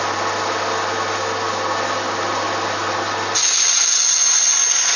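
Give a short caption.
Benchtop bandsaw running with a steady motor hum, its blade cutting through a thin sheet with a rasping hiss and a thin high whine.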